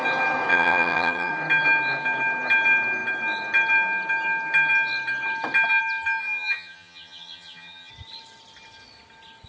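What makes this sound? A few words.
crossing bell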